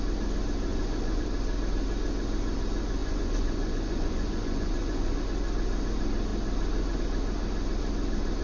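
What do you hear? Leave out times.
Car engine idling steadily while the car stands still, a constant low hum heard from inside the cabin.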